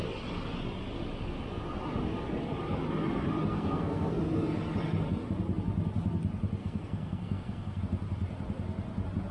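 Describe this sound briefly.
City road traffic heard from a bicycle among stopped motorcycles and cars: engines idling and running close by, with a low rumble throughout.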